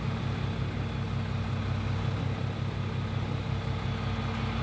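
Truck engine idling steadily with an even low throb.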